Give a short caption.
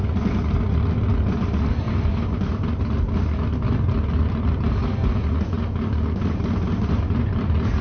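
Whipple-supercharged small-block engine of a Dodge Challenger drag car running steadily during its warm-up, with no revving.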